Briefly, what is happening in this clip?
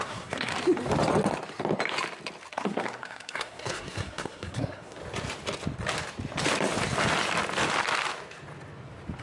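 Sheets of paper being crumpled and crinkled by hand, with short knocks of objects against the desktop. The crackling comes in two spells.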